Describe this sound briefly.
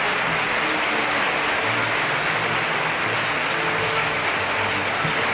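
Opera house audience applauding.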